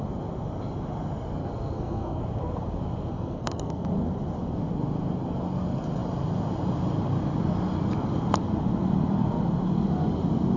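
Steady road traffic of cars, motorbikes and buses passing: a low rumble that grows louder through the second half. Two short, sharp clicks stand out, about four and eight and a half seconds in.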